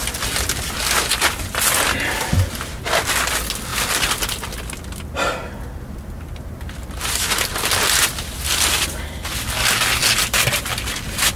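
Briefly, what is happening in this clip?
Dry reed mat rustling and crackling irregularly as a person moves about on it, with scattered sharp clicks.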